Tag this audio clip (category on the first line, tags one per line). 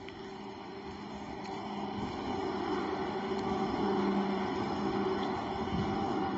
Sound effects > Vehicles
tram
vehicle
drive